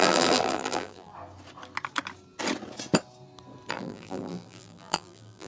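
Bench drill running with sandpaper held against the spinning soldering-iron tip, polishing it, then stopping about half a second in. After that come scattered light clicks and knocks of small metal parts being handled.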